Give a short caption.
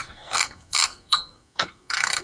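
Socket ratchet wrench loosening cylinder head bolts on a snowmobile engine.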